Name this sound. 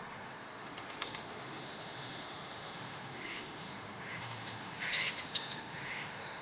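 songbird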